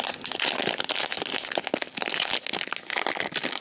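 Foil wrapper of a Pokémon Base Set booster pack crinkling and crackling as hands handle it and work it open, a quick run of small crackles throughout.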